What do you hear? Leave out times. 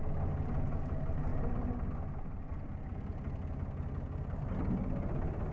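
Farm tractor engine running steadily as the tractor drives along a rough dirt track, heard from the driver's seat.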